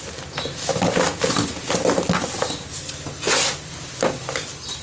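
Fingers digging into and pressing dry, gritty sand and cement powder, making irregular crunches and scratchy crackles, with one longer swish of grains about three seconds in.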